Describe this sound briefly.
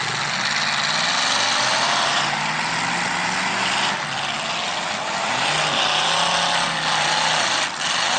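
Several demolition derby cars' engines running and revving together, their pitch repeatedly rising and falling as the cars push and maneuver in the arena.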